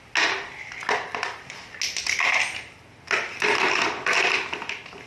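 Plastic toy sea animals and toy fishing rods being handled, a string of short, uneven clatters and scrapes of hard plastic.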